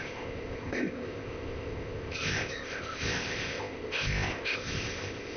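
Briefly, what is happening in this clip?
Single-needle industrial sewing machine running as a side seam is stitched: a steady hum with a few short knocks from handling the fabric and machine.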